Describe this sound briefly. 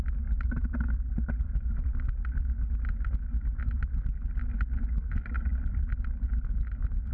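Mountain bike riding down a rough dirt and stone trail, picked up by a microphone on the bike itself: a steady low rumble of tyre and wind noise with constant irregular rattling and clicking from the bike jolting over stones.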